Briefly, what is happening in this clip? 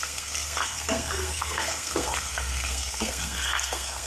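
Marinated, cornflour-coated chicken pieces frying in hot oil in a nonstick pan: a steady sizzle with scattered pops. A slotted metal spatula turns the pieces, adding occasional taps and scrapes against the pan.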